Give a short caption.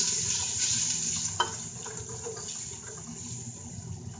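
Sliced onions frying in oil in a steel pressure-cooker pot as they are browned.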